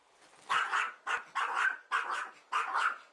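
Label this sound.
dog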